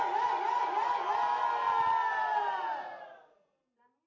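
A crowd shouting together in a loud collective cry, many voices held on wavering pitches. It fades out over the last second into silence.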